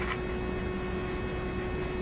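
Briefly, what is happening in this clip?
Steady electrical mains hum with a faint hiss under it, broken now and then by short sharp clicks.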